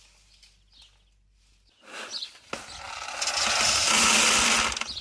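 Dry threshed seeds and chaff poured from a plastic basin onto a wire-mesh sieve. A loud, dense rattle and hiss starts about two seconds in and swells.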